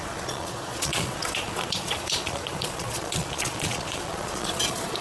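Fork and fingers spreading beaten egg yolk over rolled-out dough in a glass pie dish: irregular small sticky clicks and taps, a few of them sharper.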